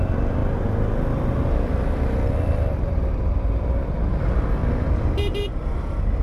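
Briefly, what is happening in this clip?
Bajaj CT 125X's single-cylinder engine running at low speed in stop-and-go traffic, a steady low rumble with road noise.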